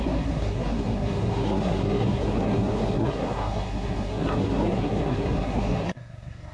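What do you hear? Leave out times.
Kubota B2441 compact tractor's three-cylinder diesel engine running on the road, heard close from the driver's seat, with a thin steady whine above the engine note.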